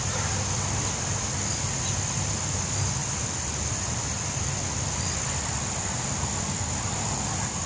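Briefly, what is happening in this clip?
Insects chirping in a steady, high-pitched chorus over a low, steady rumble.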